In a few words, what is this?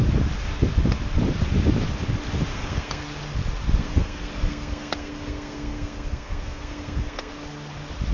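wind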